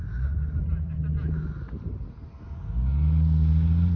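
Jeep Wrangler engine working hard as it climbs a soft sand dune under load. A low engine note is heard, then about three seconds in it rises in pitch and grows loud, holding steady there.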